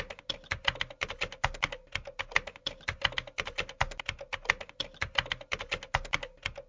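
Computer keyboard typing: a quick, uneven run of key clicks, several a second, over a faint steady hum, stopping abruptly near the end.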